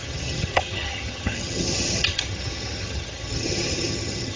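Computer mouse clicking: one sharp click about half a second in and two fainter clicks about a second and a half later, otherwise near silence.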